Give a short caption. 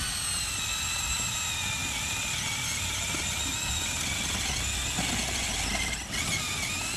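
Cazar CZ-21VD 21 V brushless cordless drill turning an earth auger into soil, its motor whining steadily under load with a wavering pitch over a low rumble.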